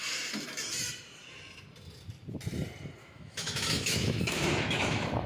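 A metal door bolt scraping as it is slid back, then, from a little past halfway, a loud rough rushing noise: wind buffeting the microphone at an open balcony doorway.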